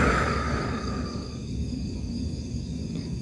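A sudden breathy hiss, close to the microphone, that fades out over about a second and a half, over a steady chorus of crickets.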